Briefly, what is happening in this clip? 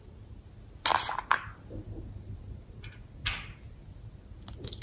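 Small plastic cat-shaped slime containers being handled.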